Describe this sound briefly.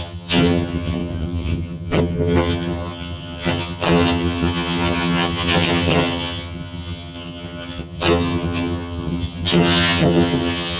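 Wheels rolling over skatepark asphalt and ramps with a heavy low rumble, broken by about six sharp knocks and clacks as wheels and inline skates hit ramp edges, a rail and a ledge.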